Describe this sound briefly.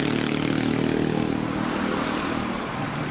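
A motor vehicle passing close by in street traffic.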